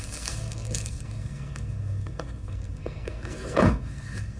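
Plastic shrink wrap crinkling as it is stripped off a cardboard board-game box, fading to quiet handling. About three and a half seconds in, a single loud thump as the box is handled.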